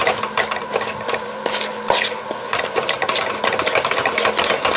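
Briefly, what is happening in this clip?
Spatula beating stiff cake batter in a stainless steel mixing bowl.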